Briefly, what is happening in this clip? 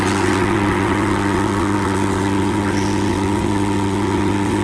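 Steady low machine hum of several held tones.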